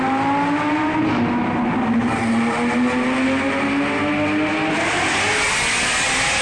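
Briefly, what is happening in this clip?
Lamborghini Huracán V10 engines accelerating hard, the engine note climbing in repeated sweeps and dropping back at each upshift.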